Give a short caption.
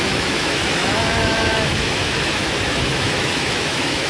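Heavy downpour of rain: a loud, steady, dense hiss of rain falling on the roof, trees and ground.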